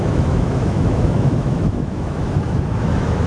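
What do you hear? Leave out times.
Heavy storm surf breaking and surging against a concrete sea wall, loud and continuous, with gale-force wind buffeting the microphone.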